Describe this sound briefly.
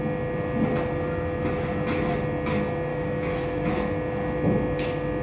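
A cloth rubbing across a whiteboard in a series of wiping strokes, over a steady electrical hum.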